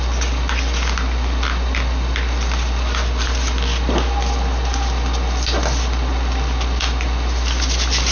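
A sheet of paper being folded and creased by hand: scattered light crinkles and taps, with a louder rustling swish near the end.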